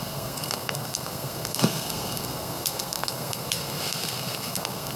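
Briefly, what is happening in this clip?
Open wood campfire crackling.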